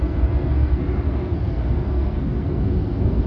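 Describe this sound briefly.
Airbus A340-600's four Rolls-Royce Trent 556 jet engines running at low taxi thrust as the airliner rolls onto the runway: a quiet, steady low rumble with a soft hiss above it.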